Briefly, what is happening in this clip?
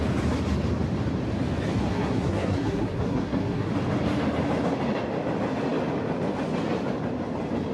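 A train passing close by.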